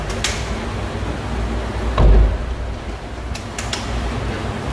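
A Proton X70's front door shut once about two seconds in: a single heavy, low thump. There are a few light clicks before and after it.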